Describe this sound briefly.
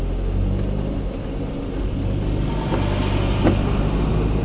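Vehicle engine and road noise heard from inside the cab: a steady low hum while stopped.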